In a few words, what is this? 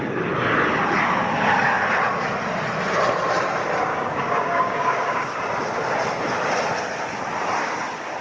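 jet aircraft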